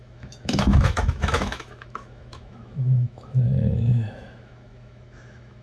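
Ozark Trail 12-in-1 multi-tool's folding metal tools clicking and rattling as they are worked open, a quick cluster of clicks about a second in. A man's voice hums briefly around three to four seconds in.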